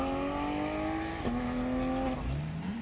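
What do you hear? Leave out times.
Porsche 911 GT3 (991.2) with its naturally aspirated 4.0-litre flat-six, accelerating hard in several runs. Each run is a rising engine note that drops sharply at each upshift and climbs again.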